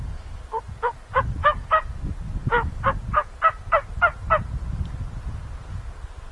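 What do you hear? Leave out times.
Turkey mouth call worked by a hunter to imitate a hen.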